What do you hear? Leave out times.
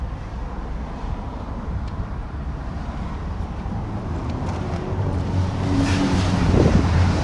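Steady low rumble of a motor vehicle.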